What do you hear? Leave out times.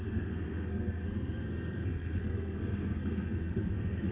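Freight train of open-top hopper cars rolling steadily past, a continuous low rumble of wheels on rail, heard from inside a car.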